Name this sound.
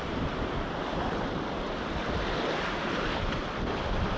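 sea waves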